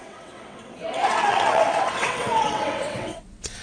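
Live game sound of a basketball match in a sports hall: a ball bouncing and players' voices. It starts about a second in and dies away just before the end.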